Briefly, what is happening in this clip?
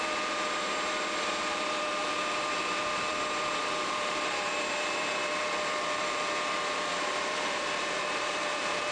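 TGV PSE power car's on-board compressor starting up.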